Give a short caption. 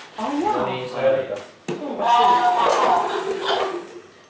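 A young child's high voice in three short stretches of talking or calling out, with a few light knocks between them.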